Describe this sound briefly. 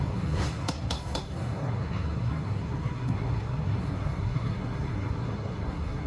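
Water at a rolling boil in a large aluminium pot of macaroni on a gas burner, a steady low rumble.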